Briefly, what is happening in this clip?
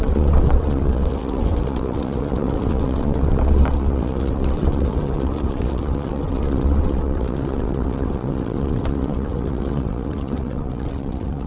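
Road and engine noise inside the cabin of a 2005 Toyota Scion being driven: a steady low rumble that swells and eases.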